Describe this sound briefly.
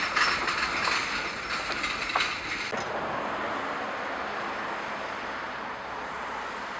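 The caboose at the tail of a freight train rolling away along the track, its wheels clicking over the rail joints as the sound fades.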